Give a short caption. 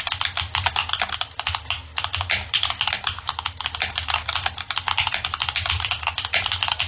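Fast, continuous typing on a Feker Machinic 02 mechanical keyboard with Gateron Milky Yellow Pro linear switches and ABS keycaps, modded with PE foam, a tape mod and lubed stabilizers.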